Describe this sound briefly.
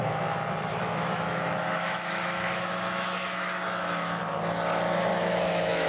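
Several supercharged unlimited displacement race boats' engines running flat out.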